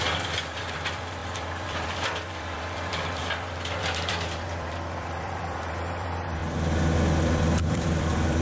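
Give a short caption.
Kubota L4701 diesel tractor running under load while its J-Bar rotary cutter shreds brush, with sharp cracking and crunching of woody stems over the engine.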